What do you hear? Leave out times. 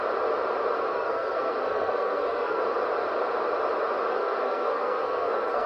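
CB radio static: a steady, even hiss from the radio's speaker, with no station coming through on the channel.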